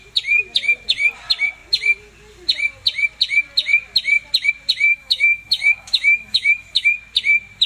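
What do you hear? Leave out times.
White-rumped shama (murai batu) singing loudly.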